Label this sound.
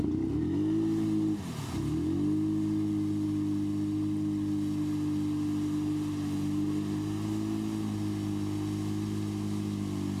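ATV engine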